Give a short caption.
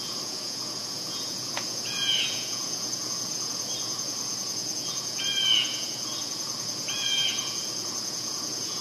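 Steady, high-pitched chorus of insects trilling without a break.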